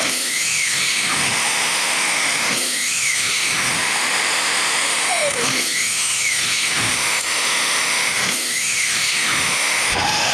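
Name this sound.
miter saw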